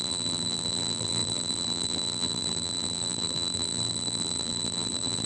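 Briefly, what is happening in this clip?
Industrial screw air compressor running steadily, with a constant hum and a steady high-pitched whine.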